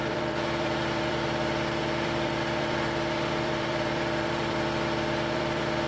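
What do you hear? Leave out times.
Powered sheet-metal bending brake running with a steady machine hum.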